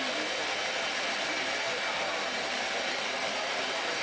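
Steady loud background noise with indistinct voices murmuring underneath, no distinct events.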